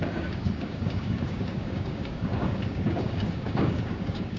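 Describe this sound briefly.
Narrow-gauge steam train running: a steady rumble of the wheels and carriages on the rails, with frequent clicks and knocks.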